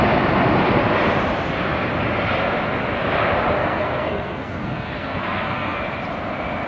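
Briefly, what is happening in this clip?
Jet noise from a Boeing 737 MAX 8-200's CFM LEAP-1B turbofans as the airliner comes in on final approach and passes by at touchdown.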